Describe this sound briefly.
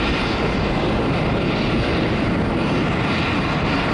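Airbus A320 jet engines at takeoff thrust through the takeoff roll and climb-out.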